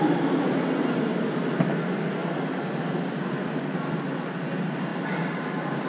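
Electric go-kart on the move: its motor, its tyres on the concrete and the rush of air over a helmet-mounted microphone make a steady noise. One short sharp click comes about two seconds in.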